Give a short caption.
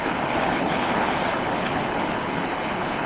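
Surf washing onto a rocky shore.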